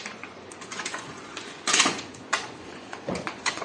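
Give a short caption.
Crinkling plastic packaging and card being pulled off a plastic toy watch, with scattered clicks as the watch is handled.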